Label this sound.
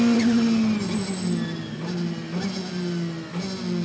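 race car engine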